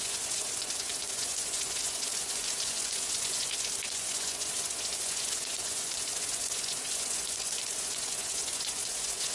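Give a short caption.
Steady rain falling: a continuous even hiss with many small ticks of single drops scattered through it.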